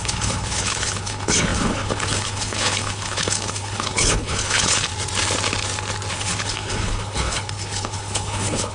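Hands squeezing and crumbling powdery gym chalk: soft, irregular crunching and crackling, a little louder around one and a half seconds in and again around the middle. A steady low hum runs underneath.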